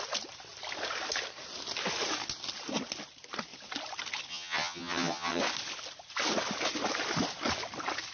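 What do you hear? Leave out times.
Water sloshing and splashing as a large basket is scooped through shallow water, with many sharp splashes.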